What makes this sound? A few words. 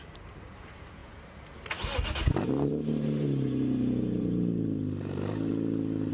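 car engine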